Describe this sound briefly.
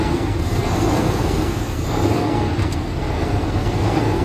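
Heavy diesel engine and water-cannon pump running steadily, heard from inside the cab of a mine water truck.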